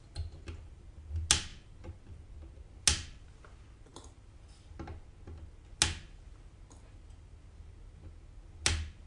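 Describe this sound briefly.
Flush cutters snipping off the protruding leads of newly soldered capacitors on a motherboard's underside.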